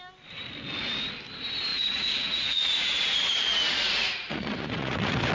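Jet aircraft roaring in overhead, its high whine sliding down in pitch, then near the end a sudden loud bomb explosion whose roar carries on.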